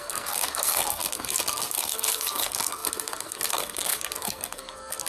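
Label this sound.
foil bag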